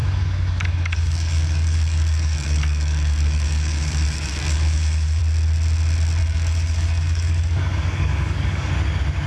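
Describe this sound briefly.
Light aircraft's piston engine and propeller droning steadily, heard inside the cockpit.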